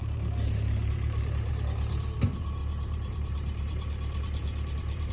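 Sany SY75C excavator's diesel engine idling steadily with a low, evenly pulsing rumble. A single sharp knock comes a little before halfway through.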